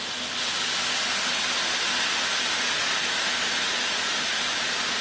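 Steady loud hiss of rushing air, swelling a little over the first second and then holding level, with a faint low hum beneath.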